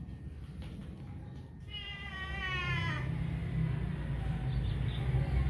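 Domestic cat meowing twice: one drawn-out meow about one and a half seconds in that falls slightly in pitch, then a second meow near the end that rises and falls.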